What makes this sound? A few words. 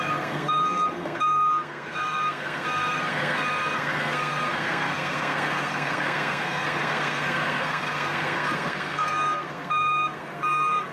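backup alarm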